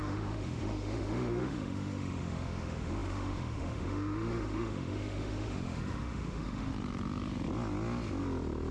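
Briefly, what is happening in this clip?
Off-road motorcycle engine running continuously under a rider, its pitch rising and falling as the throttle is worked.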